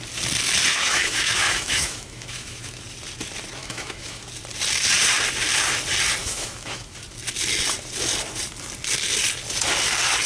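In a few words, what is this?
cornstarch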